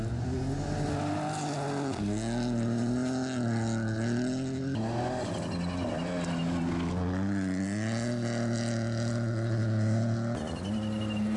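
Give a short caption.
Ford Fiesta Rally4's turbocharged three-cylinder engine revving hard on gravel, its pitch rising and falling with throttle and gear changes, cutting abruptly between passes a few times.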